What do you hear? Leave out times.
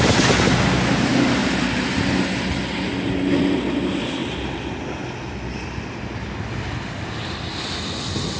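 Motorboat engines running with a low steady hum as boats pass through choppy water, over the wash of waves and wind buffeting the microphone.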